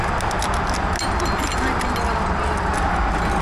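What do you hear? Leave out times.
Climbing gear clinking: aluminium carabiners and protection on the climber's rack knock together in scattered light metallic clinks, in a few short clusters over a steady rushing background.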